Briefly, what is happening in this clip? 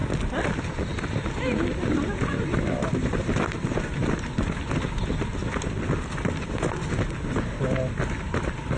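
Running footsteps on a dirt forest trail covered in dry leaves: many quick footfalls all through, with short snatches of runners' voices.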